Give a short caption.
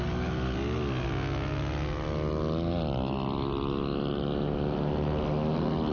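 Small four-stroke pit bike engine at full throttle, heard from on board: its pitch climbs through the gears with three quick dips at the upshifts, holds steady at high revs.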